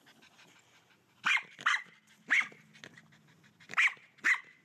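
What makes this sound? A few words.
dog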